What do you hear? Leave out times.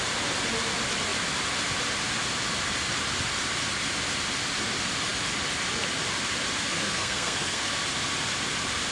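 A 700 series Shinkansen passing through the station at speed.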